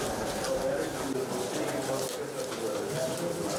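Steady babble of many indistinct voices in a busy hall, with short crisp ticks of paper ballots being handled and sorted.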